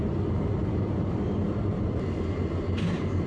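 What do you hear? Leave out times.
Steady low hum of the shop's refrigerated freezer cases.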